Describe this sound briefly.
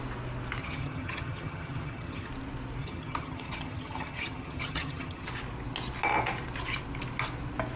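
Metal spoon stirring a thick gram-flour (besan) batter with chopped potato and onion in a stainless steel bowl: soft scraping and clinks of the spoon against the bowl.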